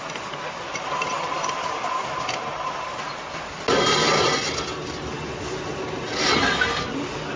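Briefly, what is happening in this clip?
Metalworking clatter.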